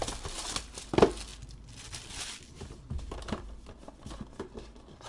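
Clear plastic wrap crinkling and tearing as it is pulled off a Topps Clearly Authentic trading-card box, with small clicks of the box being handled and one sharper click about a second in.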